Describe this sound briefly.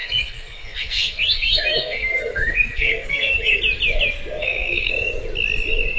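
Birds chirping: a busy run of quick, rising and falling chirps and short trills, with a lower repeated note beneath them.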